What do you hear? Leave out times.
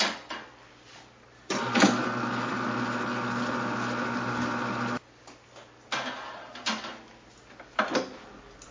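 Commercial planetary stand mixer running, its flat beater churning butter and sugar for cookie dough in the steel bowl.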